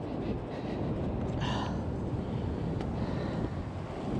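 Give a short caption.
Wind buffeting the microphone in a steady low rumble over ocean surf washing on the beach.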